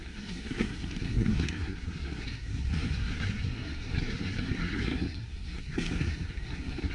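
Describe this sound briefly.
Kona Process 153 29 full-suspension mountain bike ridden on a dirt trail: a steady rumble of tyres over the ground, broken by frequent short knocks and rattles from the bike over bumps.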